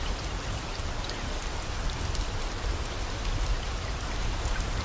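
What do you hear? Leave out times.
Steady rain falling, with scattered drop ticks and a low rumble that swells a few times.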